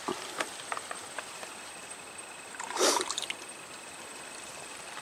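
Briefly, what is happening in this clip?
Insects keeping up a steady high-pitched drone.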